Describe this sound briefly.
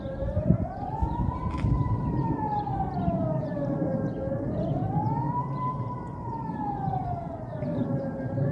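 Outdoor civil-defence warning siren sounding a test alarm.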